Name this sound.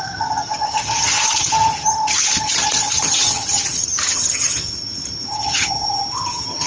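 bird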